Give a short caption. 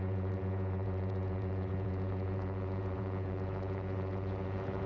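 Aerolite 103 ultralight's two-stroke engine and pusher propeller running steadily at high power through the takeoff roll and climb-out, a loud even drone with little change in pitch.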